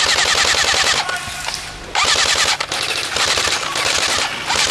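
Airsoft electric rifles firing full-auto: a run of rapid shots lasting about a second, then several shorter bursts about half a second each.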